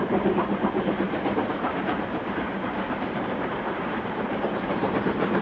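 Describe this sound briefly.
BR Standard Class 4 2-6-4T steam tank locomotive working a goods train, its exhaust and the rolling wagons making a steady, continuous din.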